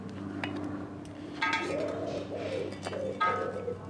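Two sharp metallic clinks, each with a brief ring, as metal tongs set charcoal briquettes onto a cast-iron Dutch oven lid. The second clink is the louder. From about two seconds in, a pigeon coos repeatedly in the background.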